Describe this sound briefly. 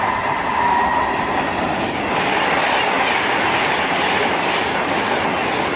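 Virgin Class 390 Pendolino electric train approaching and passing alongside the platform.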